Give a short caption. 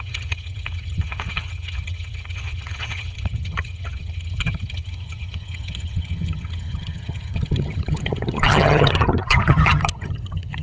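Underwater water noise picked up by a submerged camera.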